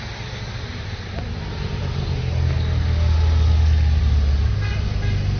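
Motorcycles riding past on a wet road: a low engine hum grows louder to a peak about four seconds in, then holds, over a steady hiss of tyres on wet tarmac.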